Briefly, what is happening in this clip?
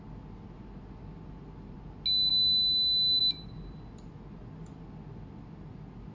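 Brushless DC motor beeping through its windings as the ODESC controller runs motor calibration.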